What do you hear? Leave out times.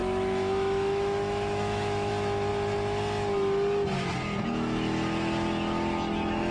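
LS V8-swapped Nissan 240SX (S14) drift car driven hard, with tyres squealing through the drift.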